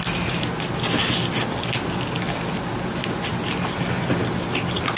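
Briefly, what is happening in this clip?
A person chewing and biting food from a skewer close to the microphone, with frequent sharp crunching clicks.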